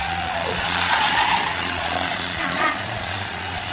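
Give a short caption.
Hot Wheels electric slot cars running around the plastic track, their small electric motors whirring steadily, with a few clicks.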